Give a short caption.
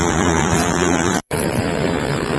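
Muddy floodwater rushing past in a fast torrent, a steady, even rushing noise.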